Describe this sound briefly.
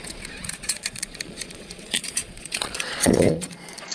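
Small metallic clicks and clinks of fishing tackle being handled during a lure change: snap clip, wire leader and lure hooks.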